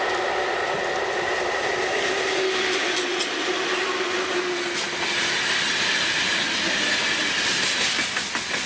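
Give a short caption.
A train running past close by for the whole stretch, its wheels clattering over the rail joints, with steady whining tones over the rumble.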